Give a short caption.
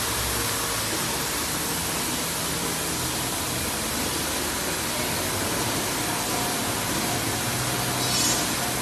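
Window-patching machine running, a steady even rushing noise from its rollers and film feed, with a short run of quick ticks late on.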